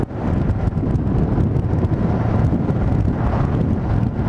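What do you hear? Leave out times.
Wind buffeting the microphone of a moving motorcycle at road speed, over the steady drone of the motorcycle itself.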